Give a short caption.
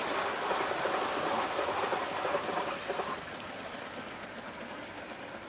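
Gauge 1 model trains running past on garden railway track: a fast, even mechanical clatter of wheels and running gear.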